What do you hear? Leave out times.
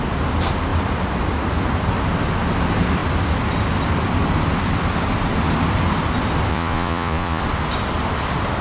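Steady outdoor background noise with a low rumble, and faint short high chirps now and then.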